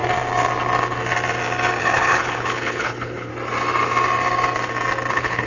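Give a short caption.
Bandsaw running steadily, its blade cutting into a sheet of dry erase board.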